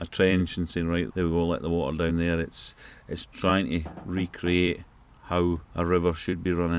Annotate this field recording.
Field interview with Scott McColm, digger driver, who is reameandering a section of the Eddleston Water in the River Tweed catchment in the Scottish Borders. Scott talks about different types of land drainage and the qualities of silt, clay and gravel in the flood plain.